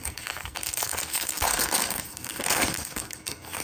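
Foil wrapper of a football trading-card pack crinkling and tearing as the pack is ripped open by hand, a dense run of crackles loudest in the middle.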